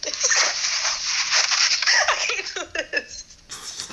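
A person's breathy, hissing vocal noises with short sliding pitches, and a brief louder hiss near the end.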